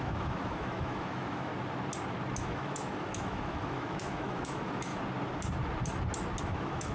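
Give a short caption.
Relays on an 8-channel relay board clicking as they switch the bulbs on and off.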